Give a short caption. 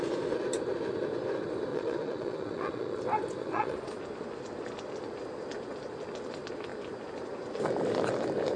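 Water and sliced pork bubbling and sizzling in a hot round camping griddle pan, a steady hiss.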